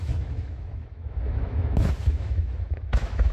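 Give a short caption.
Daytime fireworks display: aerial shells bursting overhead in a dense, irregular series of sharp bangs.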